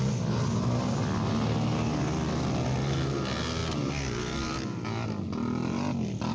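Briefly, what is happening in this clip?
Several motocross dirt bike engines revving hard as the bikes labour through deep mud, their pitch rising and falling with the throttle and the sounds overlapping.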